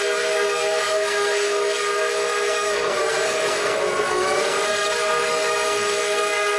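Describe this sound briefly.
Several geared steam locomotives' whistles (Shays and a Climax) sounding together as a loud chord of different pitches. They blow in long held blasts with short breaks.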